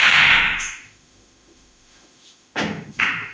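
Carom billiard shot: a sharp knock of the cue on the ball, then a louder impact about half a second later, followed about two and a half seconds in by two softer knocks of the ball off the cushions or the other balls.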